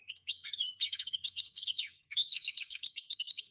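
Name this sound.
songbird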